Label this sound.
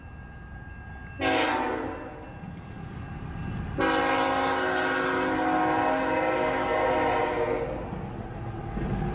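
train horn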